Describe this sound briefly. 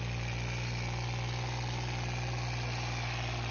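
New Holland 3630 tractor's three-cylinder diesel engine running loud and steady while pulling two harrows.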